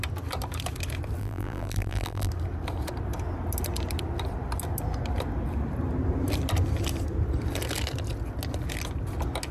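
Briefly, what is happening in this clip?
Ratcheting box wrench clicking in short, irregular runs as a small engine bolt is worked a little at a time, with light metallic tool clatter. A low steady hum sits underneath.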